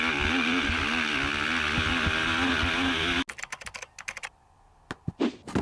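Yamaha racing ATV's engine running hard, its pitch wavering up and down as the throttle is worked. It cuts off suddenly a little over halfway and gives way to laptop keyboard typing clicks, then a few louder knocks near the end.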